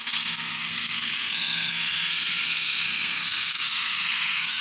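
Polyurethane foam hissing out of a foam gun as it is sprayed into a joint between insulation boards. The hiss is loud briefly at the start, softer for a few seconds, then louder again from about three and a half seconds in.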